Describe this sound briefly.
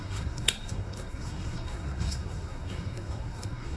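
Close-miked eating by hand: chewing with wet mouth clicks and small crunches while eating nasi lemak with fried chicken, over a steady low hum.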